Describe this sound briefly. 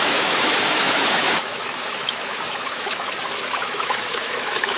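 A rainforest stream running over rocks, a steady rush of water.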